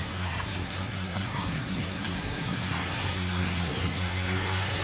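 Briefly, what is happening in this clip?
Mallard ducklings peeping faintly in short scattered calls while they feed with the hen, over a steady low rumble.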